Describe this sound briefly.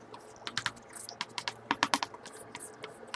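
Chalk on a chalkboard: a faint, irregular run of light taps and short scrapes as lines and letters are drawn.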